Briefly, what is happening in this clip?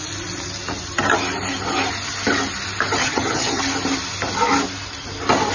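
Spiced masala paste sizzling in hot oil in a kadhai while a metal spoon stirs it, scraping and knocking against the pan.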